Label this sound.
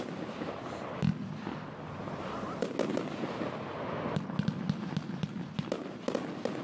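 fireworks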